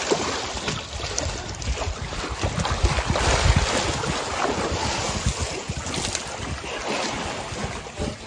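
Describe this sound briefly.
African elephant splashing and sloshing river water with its trunk and body, close up, in irregular surges.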